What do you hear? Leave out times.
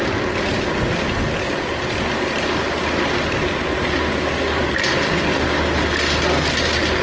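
Steady rushing noise of a bicycle ride on asphalt, from wind on the microphone and the tyres.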